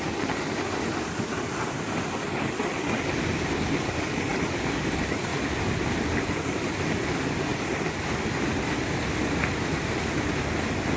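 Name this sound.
stream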